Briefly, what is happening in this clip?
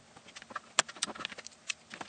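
Hard 3D-printed plastic suspension parts being handled and fitted together by hand: scattered clicks and taps.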